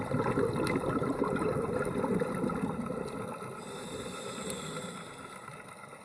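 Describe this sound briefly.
Scuba diver breathing through a regulator underwater: a short hissing inhale.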